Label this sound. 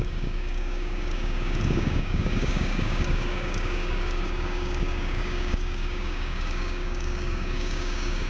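engine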